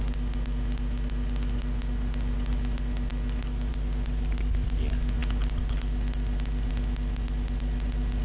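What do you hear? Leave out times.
Steady electrical mains hum with a continuous fine crackle of static from the recording setup.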